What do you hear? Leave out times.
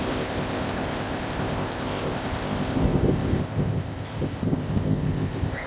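Wind buffeting the microphone over city street noise.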